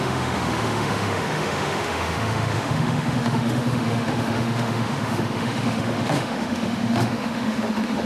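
Small boat motor running steadily, pushing the boat along with a low hum and the wash of water, its hum shifting in pitch about two and a half seconds in. Two light knocks sound near the end.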